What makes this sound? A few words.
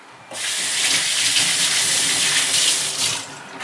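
vegetable peeler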